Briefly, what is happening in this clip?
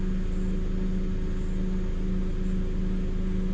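Vehicle engine idling: a steady, unchanging low hum.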